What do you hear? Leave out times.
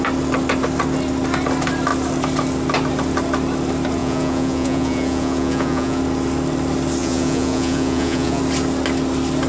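Spatula clicking and scraping against a rectangular tamagoyaki pan as the rolled egg omelette is turned over a gas burner, with light sizzling.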